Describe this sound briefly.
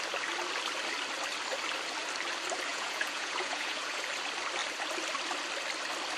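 Shallow woodland stream running over rocks and stones, a steady rushing trickle.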